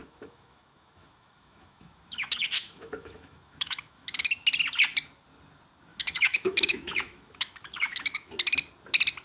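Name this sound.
budgerigar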